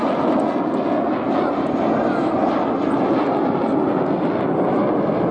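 Dassault-Dornier Alpha Jet in flight, its twin Larzac turbofan engines making a loud, steady jet noise.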